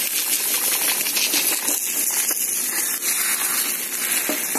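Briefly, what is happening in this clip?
Eggs with onions frying in a cast iron skillet, sizzling steadily.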